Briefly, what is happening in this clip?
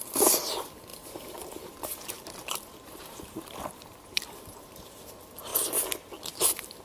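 Biting into and chewing braised pork knuckle, skin and meat.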